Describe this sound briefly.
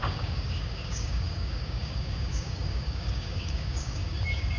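Forest ambience.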